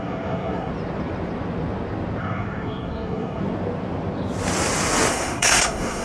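Panasonic Lumix G camera's shutter firing, two sharp clicks in quick succession about five and a half seconds in. Before that there is quiet outdoor ambience with a faint bird call, and a soft hiss swells for about a second just before the clicks.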